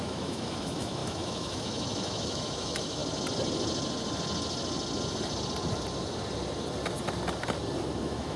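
Steady outdoor background noise: a low rumble with a faint high hiss that swells in the middle, and a few faint ticks.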